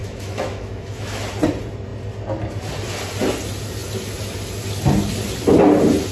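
Kitchen handling noises: a few light knocks and bumps spaced about a second apart, then a louder clatter about five and a half seconds in, over a steady low hum.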